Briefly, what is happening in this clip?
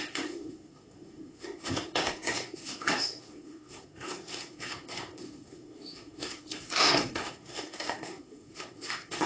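A deck of oracle cards being shuffled by hand: a run of soft, quick card flicks and rustles.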